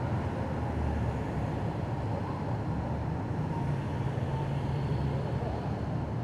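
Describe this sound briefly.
Steady traffic noise of cars driving along a city street: a continuous low rumble of engines and tyres.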